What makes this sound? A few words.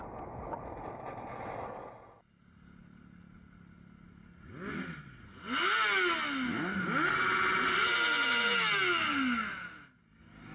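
motorcycle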